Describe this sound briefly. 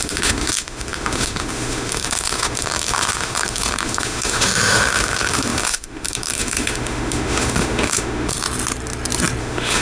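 An adhesive label and plastic wrap being peeled by hand off a UPS battery pack: irregular crackling, tearing and crinkling with small clicks throughout.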